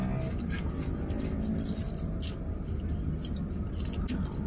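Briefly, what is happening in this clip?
Close-up eating sounds: chewing with irregular wet mouth clicks and smacks, over a steady low rumble inside the car cabin.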